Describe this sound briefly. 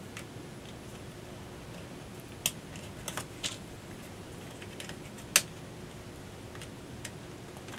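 Irregular clicks and taps of plastic front-panel parts and a circuit board being handled and set down on a workbench while an HP 3457A multimeter's front panel is taken apart.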